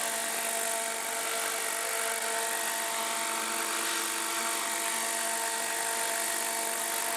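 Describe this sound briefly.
Giant-scale radio-controlled Airwolf model helicopter with its main and tail rotors at speed, lifting off the grass and hovering low. It gives a steady whine of several tones over a rush of blade noise, wavering slightly in pitch as it takes off.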